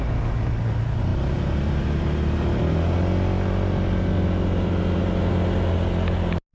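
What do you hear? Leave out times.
Honda ADV160 scooter's single-cylinder engine running on the move, its pitch dipping and rising again as the speed changes.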